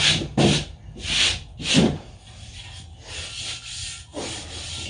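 Hand sanding the red factory paint on a steel trailer part: rasping back-and-forth strokes, louder and quicker in the first two seconds, then lighter. The paint is being scuffed so that new paint will adhere.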